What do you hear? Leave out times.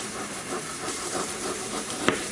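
Semolina-breaded ruffe fillets sizzling steadily as they fry in vegetable oil in a pan, with a few light clicks of tongs turning the pieces.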